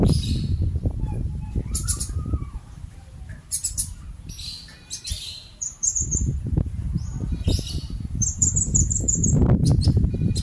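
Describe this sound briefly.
Caged konin (kolibri ninja sunbird) chirping and twittering in quick, high, short bursts, over a loud, uneven low rumbling noise.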